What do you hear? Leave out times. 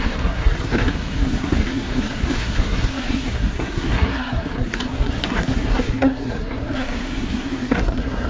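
Trek Fuel EX 7 full-suspension mountain bike ridden along a dirt trail, heard from a GoPro: wind buffeting the microphone, the tyres rolling over the ground with a steady low hum, and the bike rattling and knocking over bumps.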